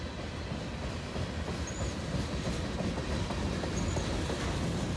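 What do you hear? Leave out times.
A long freight train's cars rolling past, steel wheels clattering over the rails.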